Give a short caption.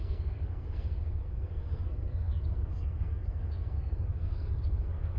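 Low, steady rumble of an approaching diesel locomotive still some distance off, slowly growing louder. Scattered short bird chirps sit above it.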